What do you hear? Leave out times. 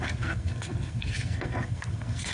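Stiff poster board being folded and pressed along its score lines by hand: faint, scattered rustles and scrapes of the board against fingers and the table, over a steady low hum.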